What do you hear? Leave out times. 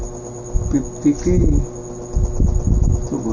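Irregular soft knocks and scrapes from hands and multimeter test probes working over a CRT TV's circuit board, over a steady high-pitched, fast-pulsing trill.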